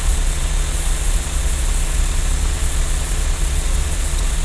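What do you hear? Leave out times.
Steady low hum with a hiss over it, holding the same level with no starts or stops.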